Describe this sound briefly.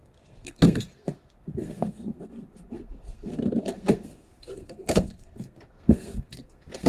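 Packing tape being ripped off a cardboard box and the cardboard lid worked loose and lifted off: an uneven run of rips, scrapes and sharp knocks.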